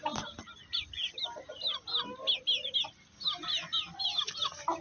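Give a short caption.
A group of young Aseel chickens peeping and clucking.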